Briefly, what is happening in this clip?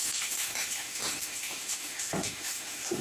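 Water just poured into a hot frying pan of stir-fried vegetables hisses loudly.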